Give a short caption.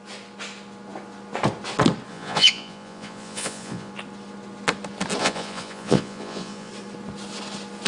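Phone handling noise.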